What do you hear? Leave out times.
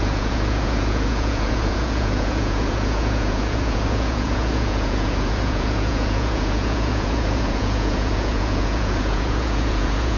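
A steady low machine hum runs without change.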